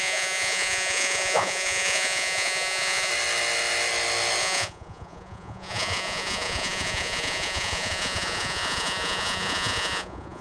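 Makita JV001G 40V XGT brushless barrel-grip jigsaw running free with no cut, a steady motor whine with a small knock early on. It stops a little before halfway, starts again about a second later a little quieter, and stops near the end.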